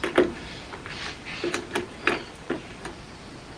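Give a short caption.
Irregular clicks, knocks and clinks of hand tools and battery lead fittings being worked in a tractor's battery box while a battery lead is connected.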